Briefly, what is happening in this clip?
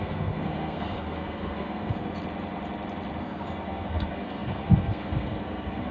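A person eating fried noodles with a fork: soft chewing and fork-on-plate sounds.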